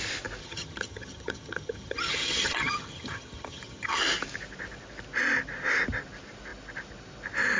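A young man's stifled laughter behind his hand: several short, breathy bursts of air, the last one briefly voiced and falling in pitch. A sharp click cuts in about three seconds in.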